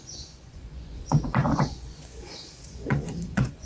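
Handling noise on a wooden tabletop: two short bursts of light knocks and clatter, about one and a half seconds in and again about three seconds in, as a magnifying glass and rock specimens are set down. Faint bird chirps in the background.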